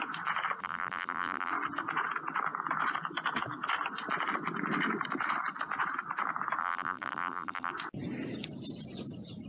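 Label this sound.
grass rustling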